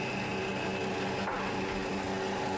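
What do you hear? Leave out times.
Wooden spoon stirring and scraping chopped onion and garlic frying in oil in a nonstick pot.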